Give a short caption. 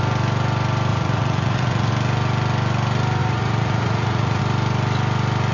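Kohler engine of a Toro LX460 lawn tractor running at a steady speed while its variable-speed (CVT) belt drive is tried: the tractor won't drive forward, only backward, and the drive belt smokes at the front.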